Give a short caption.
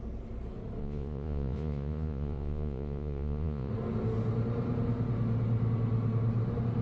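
Mercedes-Benz Citaro 2G Euro 6 city bus engine running steadily at idle.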